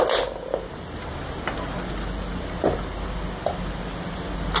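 A kitten scratches and digs in wood-pellet cat litter in a plastic tray. Scattered single clicks and knocks of pellets come first, then a short scraping rustle near the end.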